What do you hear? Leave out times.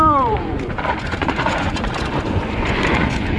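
Mountain bike riding fast down a loose gravel trail: tyres crunching over stones, with the frame and chain rattling over bumps and wind rumbling on the microphone.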